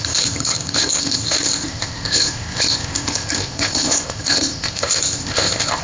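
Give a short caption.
Nunchaku being spun and caught.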